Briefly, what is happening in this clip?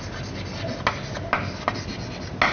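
Chalk writing on a chalkboard: irregular sharp taps and short scratches as letters and symbols are stroked out, in clusters with brief pauses between them.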